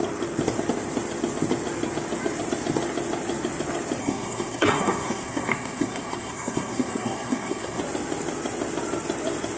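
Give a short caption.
A wooden spoon scraping and scooping a sucuk, pepper and tomato filling in a metal pan over a steady light sizzle and crackle.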